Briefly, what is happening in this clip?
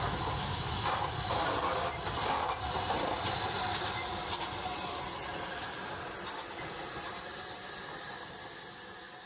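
Steam train passing.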